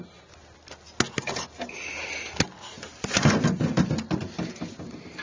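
Handling noise while moving about a small boat: a few sharp knocks and clicks, a short scrape, and rustling.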